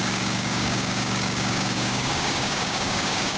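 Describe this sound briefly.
Top fuel dragster's 8,000-horsepower engine running at a steady idle just after being fired up. It is so loud that the recording overloads into a flat, hiss-like noise.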